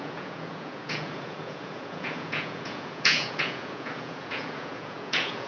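Chalk writing on a blackboard: about a dozen short, irregular taps and scrapes as letters are formed, the loudest about halfway through, over a steady background hiss.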